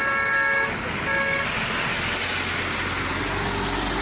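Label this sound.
car horn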